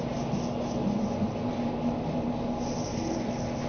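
Steady low hum of store machinery over a wash of background noise, with faint scratchy rustling now and then.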